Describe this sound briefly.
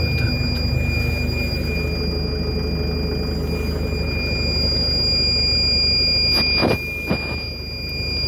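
BAW Fenix dump truck's diesel engine idling, warming up just after a cold start, heard from inside the cab, with a steady high-pitched whine over the engine hum.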